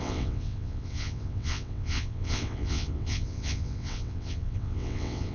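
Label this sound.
safety razor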